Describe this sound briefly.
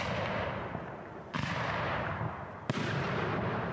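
Aerial firework shells bursting.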